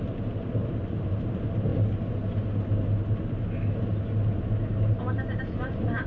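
Running noise inside an E257-series electric limited express car at speed: a steady rumble of wheels on rail with a low hum.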